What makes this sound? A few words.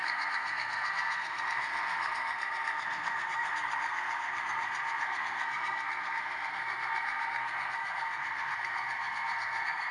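model locomotive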